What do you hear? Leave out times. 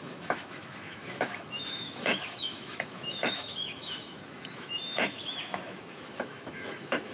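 Knife slicing onions on a wooden chopping board.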